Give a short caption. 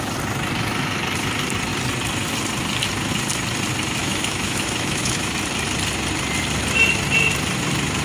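Steady hiss of water spraying from a hose nozzle onto an SUV's hood and body panels, over a constant motor hum, with a couple of faint clicks.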